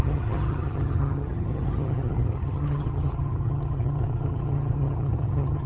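Snowmobile engine running steadily, a continuous low rumble picked up close by a helmet-mounted camera.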